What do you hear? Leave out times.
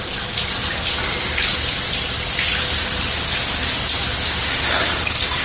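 Shower water running and spattering on a tiled floor: a steady hiss with occasional drips and splashes.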